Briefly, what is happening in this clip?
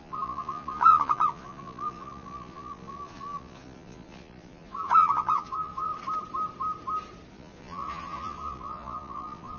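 Zebra dove (perkutut) singing.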